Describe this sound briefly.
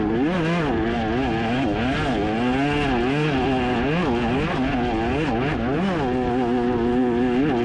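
Enduro dirt bike engine revving up and easing off again and again as the throttle is worked through the gears.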